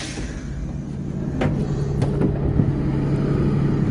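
ÖBB class 5047 diesel railcar's engine idling with a steady low drone; two short clicks come in the middle.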